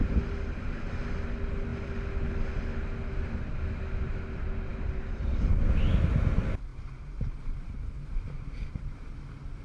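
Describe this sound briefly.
A motorboat engine running steadily, with wind and water noise.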